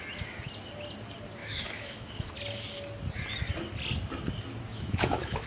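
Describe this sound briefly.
Birds calling on and off over a steady high-pitched buzz, with a few sharp clicks.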